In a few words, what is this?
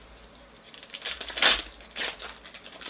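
foil wrapper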